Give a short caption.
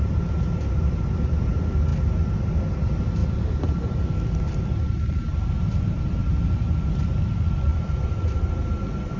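Airliner cabin noise while taxiing, heard inside the cabin: a steady low rumble with one steady high-pitched whine from the wing-mounted jet engines.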